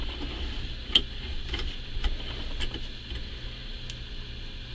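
Scattered light clicks and taps, about one every half second, as hands work a small cheap bench vise clamping a towel-wrapped plastic lighter, over a low steady hum.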